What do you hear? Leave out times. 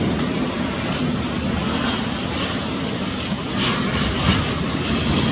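Twin turbofan engines of a Cessna UC-35A business jet on landing approach with gear down, a steady rushing jet noise.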